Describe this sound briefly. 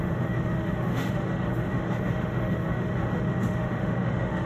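Steady low mechanical hum of background equipment, with a faint steady high whine over it.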